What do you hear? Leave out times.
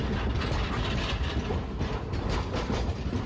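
Hiroden articulated tram No. 3805 pulling away.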